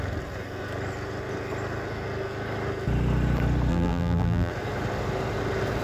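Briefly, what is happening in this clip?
Motorcycle riding along a dirt track, its engine running steadily.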